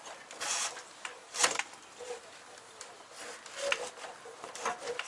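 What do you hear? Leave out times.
VW Corrado wiring harness being worked out of the engine bay by hand.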